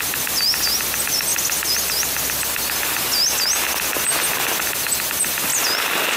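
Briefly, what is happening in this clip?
Wild songbirds in pine trees: many short high chirps and calls throughout.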